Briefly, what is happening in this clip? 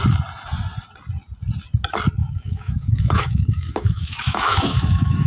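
A slotted metal spatula stirring and mashing thick semolina halwa in a metal pan over a wood fire: irregular scrapes and clicks of metal on metal with some sizzling and a low rumble underneath.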